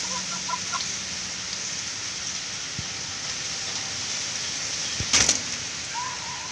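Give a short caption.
Caged doves scuffling.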